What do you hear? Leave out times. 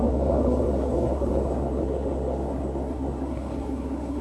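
Several Paiste Bronze gongs ringing together after mallet strikes: a dense, sustained wash of low rumble and shimmering overtones that slowly fades.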